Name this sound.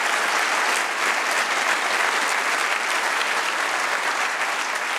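applause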